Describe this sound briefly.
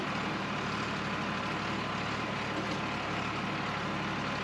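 Tractor diesel engine running steadily at an even speed, with a few faint clicks now and then.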